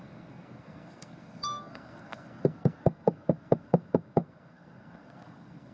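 A quick run of about nine sharp knocks, roughly five a second, on something hard.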